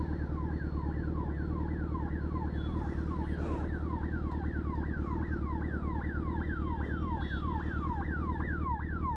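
Ambulance siren sounding in a rapid repeating pattern, about three falling sweeps a second, over the steady low running of a Suzuki Hayabusa's inline-four engine.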